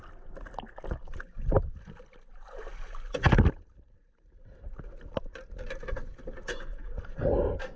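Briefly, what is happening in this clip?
Choppy sea water sloshing and splashing around a camera held at the waterline, with irregular knocks and bumps.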